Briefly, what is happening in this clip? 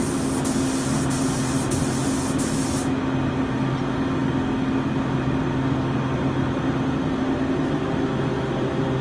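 Top-fed Emerald spray gun hissing as it lays down clear coat, in two passes.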